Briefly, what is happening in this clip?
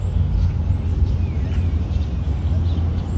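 Outdoor ambience: a steady low rumble with faint, scattered chirps of small birds.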